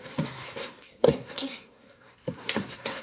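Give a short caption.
Wet slime mixture being worked in a plastic bowl: irregular sticky squelches and smacks, with rubbing against the bowl.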